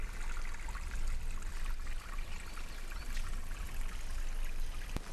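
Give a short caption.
Meltwater trickling over wet stones, a steady watery rush over a low rumble.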